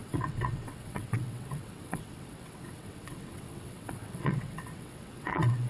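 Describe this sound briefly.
Scattered faint clicks and knocks on the bird feeder, picked up by the camera inside it.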